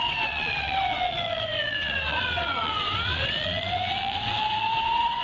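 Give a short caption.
Fire truck siren wailing.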